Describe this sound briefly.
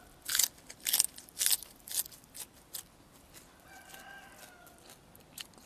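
Close-miked eating: crisp crunchy bites and chewing come in clusters.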